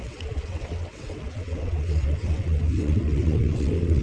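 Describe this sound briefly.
Low, steady rumble of wind and road noise while riding a bicycle.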